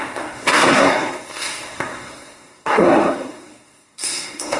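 Knocks and clatters of a 1960s Leinbrock's Ideal coffee grinder being taken apart on a wooden workbench: metal parts and red plastic cup pieces handled and set down, about five separate knocks, each dying away quickly.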